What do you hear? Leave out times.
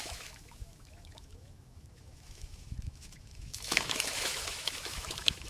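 Farmed groupers splashing and thrashing at the water surface as they snatch small baitfish thrown into their pen.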